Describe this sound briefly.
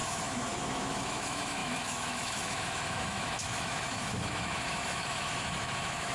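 New Holland tractor's diesel engine running steadily while driving its side-mounted hydraulic sugarcane harvester through standing cane, with occasional sharp clicks.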